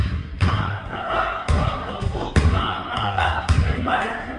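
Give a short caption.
Basketball dribbled hard and fast on a hardwood court in quick, irregular clusters of bounces, with short pauses between moves. Brief sneaker squeaks come in now and then.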